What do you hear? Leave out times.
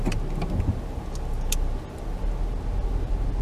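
Steady low rumble of a car rolling slowly, heard from inside its cabin, with a few light clicks.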